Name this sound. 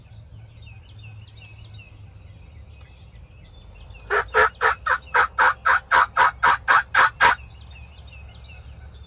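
turkey call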